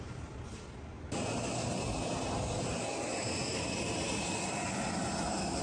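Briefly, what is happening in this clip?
Jet airliners running on an airport apron.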